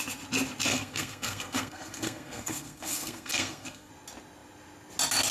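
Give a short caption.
Kitchen handling noise: a string of small clicks and knocks as a metal pizza pan and a knife are handled on a stone countertop.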